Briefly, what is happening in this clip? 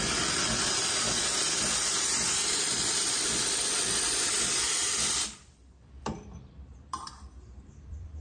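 Saeco SE50 espresso machine's steam wand purged into the air: a few short spurts of steam.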